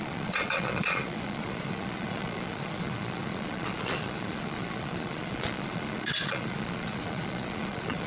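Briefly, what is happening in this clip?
Several ringing metallic clinks of pots and utensils over a steady kitchen hum.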